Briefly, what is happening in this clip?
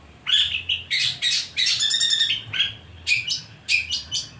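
Five-month-old long-tailed shrike (cendet) singing in loud phrases of rapid notes, one after another with short pauses between them.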